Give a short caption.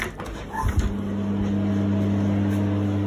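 A few clicks and knocks.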